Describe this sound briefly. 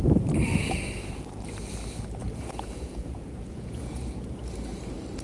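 Steady rush of a shallow creek flowing through a concrete channel, with wind buffeting the microphone.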